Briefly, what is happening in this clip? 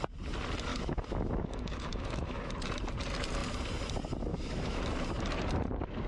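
Mountain bike descending a jump trail at speed: wind buffeting the microphone over the steady rush of tyres on dirt, with frequent short knocks and rattles from the bike over bumps and landings.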